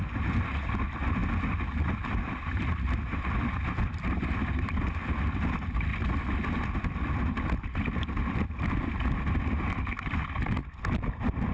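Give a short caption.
A board-mounted action camera is knocked and handled, with intermittent splashing and sloshing water.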